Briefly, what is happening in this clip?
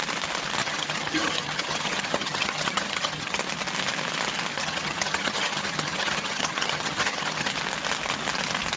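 Steady rain falling on the fabric of a Discovery Adventures Lake Tahoe II pop-up tent, heard from inside: a dense, even patter of drops on the canopy, which has no rain fly over it.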